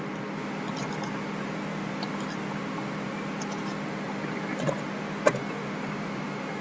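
Scattered soft clicks of a computer mouse and keyboard keys, with one sharper click about five and a half seconds in, over a steady hiss and faint hum.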